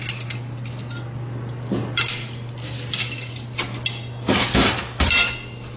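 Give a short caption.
Stainless steel Balfour retractor and surgical instruments clinking and clattering as they are handled.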